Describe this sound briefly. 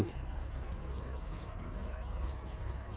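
Steady, high-pitched insect trill, typical of crickets, running unbroken.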